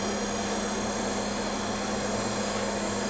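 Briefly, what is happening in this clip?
Steady drone of a workshop fan or blower running, with a constant low hum.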